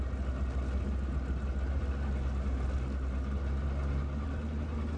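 Outboard motor of a Tracker Targa fishing boat running steadily under way, with a strong low rumble; its note shifts slightly about four and a half seconds in.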